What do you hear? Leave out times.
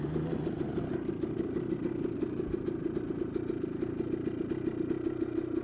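KTM two-stroke dirt bike engine running under load on the trail, revving up and down with the throttle.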